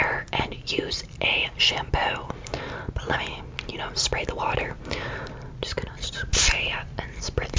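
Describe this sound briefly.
Soft close-up whispering with several short hissing spritzes from a plastic trigger spray bottle.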